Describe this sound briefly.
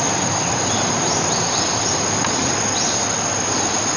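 Insects singing in a steady, high-pitched continuous trill, with an occasional brief click.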